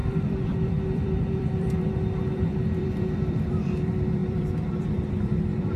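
Airbus A320's jet engines at takeoff power, heard from inside the cabin over the wing as the plane accelerates down the runway: a loud, steady rumble with a steady hum running through it.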